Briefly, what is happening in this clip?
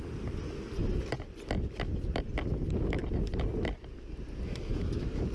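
Wind buffeting the microphone with a heavy low rumble, over an irregular string of footsteps.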